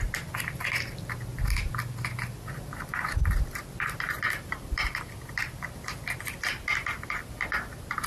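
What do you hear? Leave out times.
Pink plastic spatula scraping and tapping crumbled eyeshadow out of a plastic compact: rapid small clicks and scratches.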